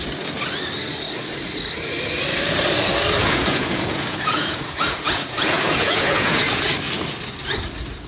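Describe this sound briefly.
Traxxas X-Maxx RC monster truck's brushless electric drive whining, its pitch sweeping up and down again and again with bursts of throttle, over the noise of the tyres tearing across dry grass and dirt.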